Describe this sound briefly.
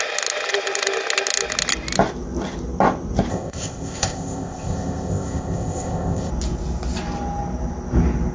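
Kitchen knife chopping on a wooden cutting board.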